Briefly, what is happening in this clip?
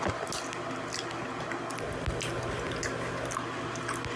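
Close-up chewing of Oreo cookies: wet mouth clicks and smacks scattered throughout.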